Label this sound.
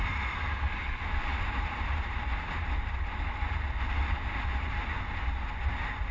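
wind noise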